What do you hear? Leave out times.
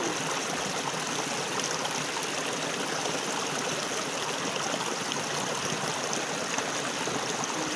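Shallow rocky stream running steadily, water rushing and trickling over stones.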